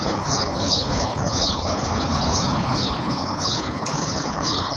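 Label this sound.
bird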